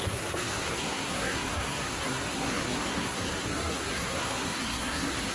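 Shallow stream of water running and splashing over rocks and a small drop, a steady sound.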